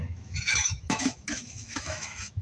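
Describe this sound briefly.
Broken ceramic tile pieces clinking and a mason's trowel tapping and scraping as shards are bedded into mortar: many short irregular clicks and knocks, with stretches of denser scraping.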